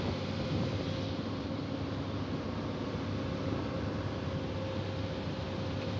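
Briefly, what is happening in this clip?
Hydraulic excavator's diesel engine running steadily, heard from inside the operator's cab while the machine works its boom and bucket.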